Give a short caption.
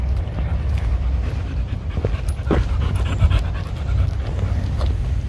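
A spaniel panting steadily while walking on a lead, over a steady low rumble.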